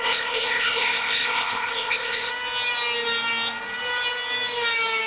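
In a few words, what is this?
power planer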